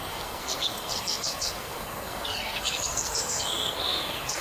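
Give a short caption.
Several songbirds singing, with overlapping chirps and trills over a steady background hiss.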